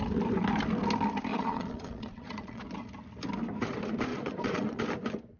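2000 Craftsman walk-behind lawnmower being wheeled over concrete, its plastic wheels and deck rattling and clattering, louder at first and then easing off. Near the end come four or five sharp knocks, about half a second apart.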